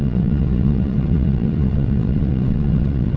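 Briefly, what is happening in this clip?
Cabin noise inside a Boeing 737 taxiing onto the runway: a steady low rumble from the jet engines at low power, with a faint steady high whine.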